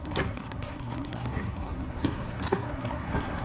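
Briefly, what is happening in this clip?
Stroller wheels rolling and clicking over a concrete sidewalk beside a street.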